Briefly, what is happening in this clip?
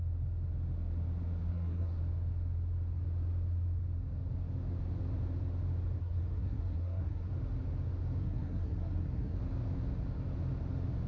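Cessna 150's four-cylinder Continental O-200 engine and propeller droning steadily in flight, heard inside the cabin as a loud low hum with wind rush over it.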